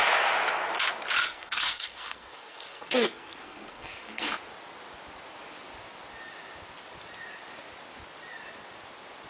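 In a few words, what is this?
rifle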